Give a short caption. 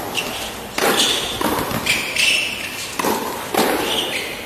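Tennis balls struck by rackets, and bouncing on a hard court, in a doubles rally that opens with a serve.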